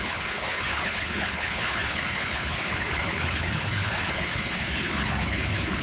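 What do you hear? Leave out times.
Handheld electric power tool running steadily as it cuts into the top of a wooden door frame, a constant whirring hiss with no pauses.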